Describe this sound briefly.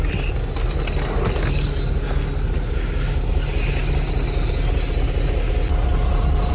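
A BMW E53 X5 idles with a steady low rumble while its air suspension settles.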